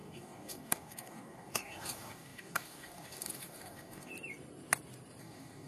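A sickle blade chopping at a coconut: sharp knocks, about five spread unevenly over six seconds. A bird chirps faintly between the blows.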